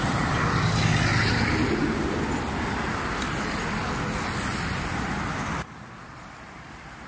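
Road traffic noise from cars driving past on a busy road, a steady rumble that is loudest in the first couple of seconds. About six seconds in it drops sharply to a much quieter level.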